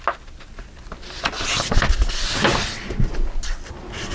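Journal papers being handled and shuffled on a work surface: soft paper rustling with about half a dozen light taps and flicks, the loudest about two seconds in.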